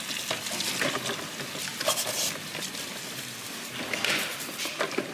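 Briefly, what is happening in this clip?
Washing up by hand: tap water running into a plastic washing-up bowl while a dish brush scrubs plates, with clinks and clatter of dishes.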